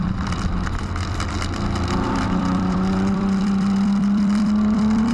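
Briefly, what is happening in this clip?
BMW E36 328i's 2.8-litre straight-six engine heard inside the cabin under hard throttle on track, with wind and road noise.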